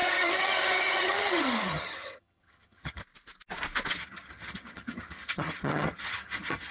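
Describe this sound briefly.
Handheld router cutting relief recesses into the back of a ¾-inch plywood panel: a steady high motor whine whose pitch wavers slightly as it cuts.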